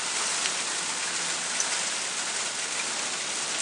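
Steady rain falling and splashing on wooden deck boards, an even hiss.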